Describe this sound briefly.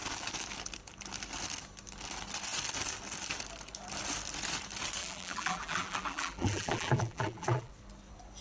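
Clear plastic bags crinkling and rustling as bagged plastic body parts on sprues are handled and lifted out of a cardboard box. The rustling comes in irregular spells.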